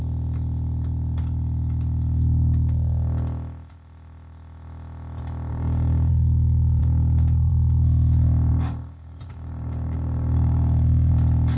tube radio shortwave longwave noise low hum
Low hum noisy signal, captured on an old tube radio with a long antenna.